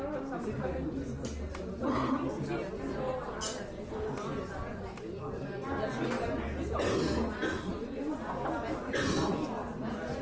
café bar walker, hauptplatz 21, 4020 linz